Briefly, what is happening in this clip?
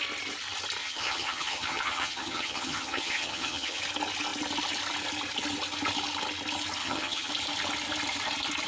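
Rice being washed by hand in a plastic bowl under a running tap in a stainless steel sink.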